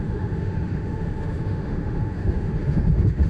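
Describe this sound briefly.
Boeing 787-9 airliner cabin noise: a steady rush with a faint steady tone.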